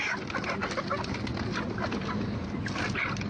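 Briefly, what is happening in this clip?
Broiler chickens squawking and clucking while being handled and pushed into plastic crates, with wing flapping and frequent sharp knocks and rattles.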